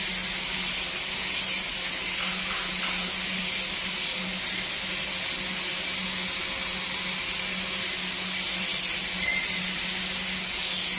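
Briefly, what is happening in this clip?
Electric hydraulic power pack of a steel scissor lift table running while the table rises.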